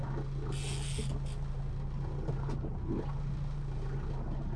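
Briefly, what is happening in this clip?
Motorboat engine running steadily at trolling speed, a constant low hum, with four short hissing bursts spread through it.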